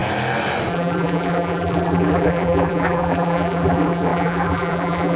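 Engines of several prototype race cars running together as the pack passes through a corner sequence, a steady overlapping drone with no single car standing out.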